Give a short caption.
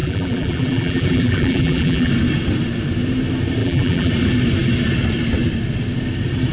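DB Intercity passenger coaches passing through a station at speed.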